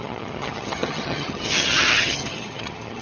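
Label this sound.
bird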